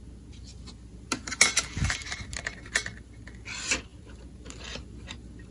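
A clear plastic grid ruler handled against a knitted swatch on a circular needle to measure it: light clicks and scrapes, bunched together about one and a half seconds in, with one more a little later.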